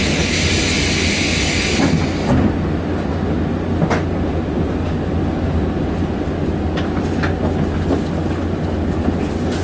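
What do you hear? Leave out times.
Inside the passenger cabin of a 189 series electric train: a steady low hum.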